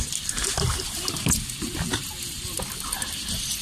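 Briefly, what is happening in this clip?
Gusty wind rumble and water noise around a small boat on open sea, with scattered sharp knocks and taps.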